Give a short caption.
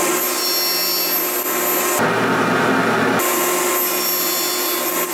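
Table saw running, its blade cutting wood, with a steady machine noise; the sound changes abruptly several times as short shots follow one another.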